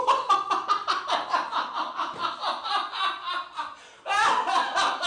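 Loud, joyful laughter from the actors, a fast run of rapid bursts that drops away briefly about four seconds in and then starts up again.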